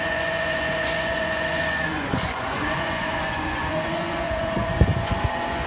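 Garbage truck engine running with a steady whine, its pitch dipping briefly and recovering about two seconds in, with short air hisses before the dip and a few heavy knocks near the end.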